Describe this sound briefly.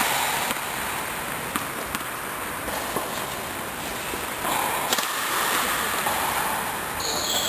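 Tennis ball bouncing on an indoor hard court and struck with a racket at the serve: a few sharp single knocks over a steady background hiss in a large tennis hall.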